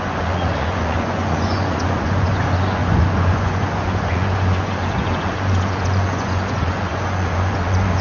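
Diesel locomotive idling with a steady low rumble, while birds chirp faintly.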